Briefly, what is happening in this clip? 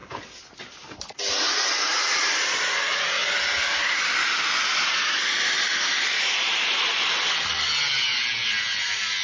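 A few knocks and handling clatter.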